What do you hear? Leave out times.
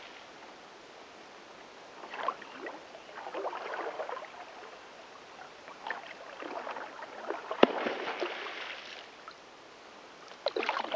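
Kayak paddle strokes.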